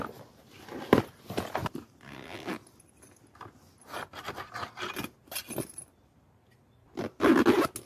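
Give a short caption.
A backpack being handled and hung up: fabric rustling, straps and buckles clinking, and scraping against bark in short bursts with pauses between them.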